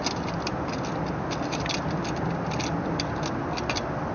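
Adjustable wrench working the brass nut on a pool light's stainless face-ring clamp: irregular small metallic clicks and scrapes. Under them runs a steady low hum of a vehicle.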